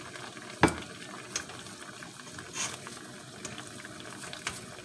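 Water boiling steadily in a pot under a stainless steel colander, as plastic-wrapped kenkey balls are set into the colander. A loud knock about a second in and several lighter clicks from the wrapped balls and metal colander being handled.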